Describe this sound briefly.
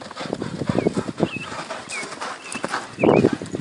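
Hoofbeats of a horse loping on the dirt footing of a round pen.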